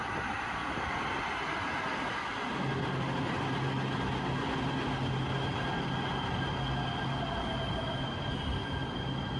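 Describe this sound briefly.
LA Metro light rail trains in an underground station: the steady rumble and hum of the cars, with a motor whine that glides in pitch as a train moves.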